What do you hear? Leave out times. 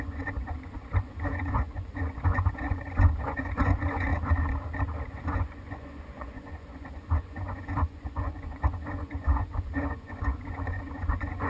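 Wind buffeting the microphone of a GoPro hanging from a kite line: an uneven low rumble that swells and falls in gusts, with a faint steady hum above it.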